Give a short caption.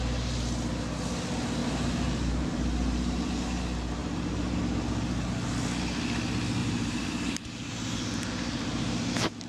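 Steady low drone of heavy engines idling: parked buses and generators running, with a slow pulsing beat in the low hum.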